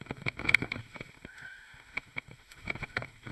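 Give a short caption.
Mountain bike rattling and clattering over rough forest singletrack, a dense run of knocks and jolts through the frame and handlebars. It comes in waves, loudest over the bumpier stretches.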